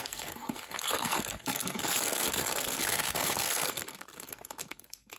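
Metallic foil blind-bag wrapper crinkling as it is handled in the hands, loud and dense through the middle, then dying down to a few faint crackles near the end.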